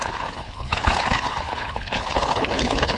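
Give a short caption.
Mountain bike descending a rough trail: continuous rumble of the tyres with a steady run of rattles and knocks as the bike goes over rocks and roots, and wind on the microphone.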